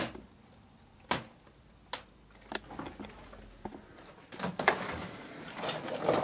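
A few single sharp knocks about a second apart, then a rising stretch of crackling and rustling: handling noise and steps among dry twigs and debris on an old floor.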